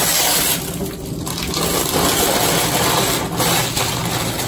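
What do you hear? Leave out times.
Two eggs frying in butter in a nonstick pan with a soft, uneven sizzle, mixed with crinkling of plastic packaging and small clicks as cheese slices are handled.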